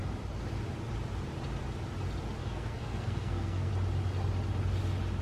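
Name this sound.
oil pouring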